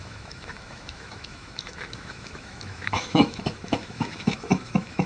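Dog lapping and smacking at a bowl of soft, wet puppy food. About three seconds in it breaks into a quick run of short wet smacks, about four or five a second.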